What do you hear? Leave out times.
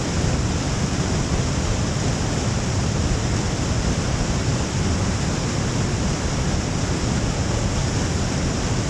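Waterfall pouring into a pool at its foot: a steady, even rush of falling water.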